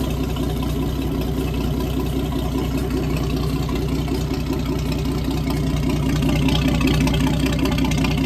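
Freshly rebuilt Chrysler Crown M47-S flathead six marine engine running steadily on a test stand, a little louder about six and a half seconds in.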